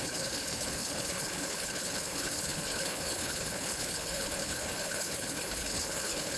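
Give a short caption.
Handheld laser welder with wire feed running a weld bead along a steel T-joint: a steady hiss.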